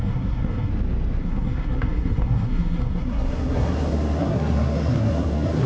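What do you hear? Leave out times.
Outboard-powered motorboats running hard through rough inlet waves: steady low engine drone under the hiss of spray and wind on the microphone, changing at cuts between boats.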